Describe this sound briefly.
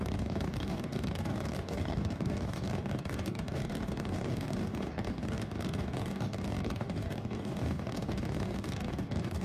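A massed barrage of firework rockets bursting overhead without pause, the bangs so close together that they merge into one unbroken, very loud rumbling din.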